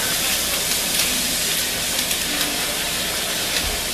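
Steady hiss, with faint crinkling of a plastic candy wrapper being opened by hand.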